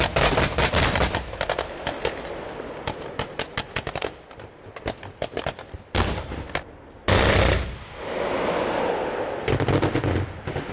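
Live-fire weapons fire and explosions: rapid volleys of shots and impacts, with a dense volley at the start, a single loud blast about seven seconds in followed by a long rolling echo, and another volley near the end.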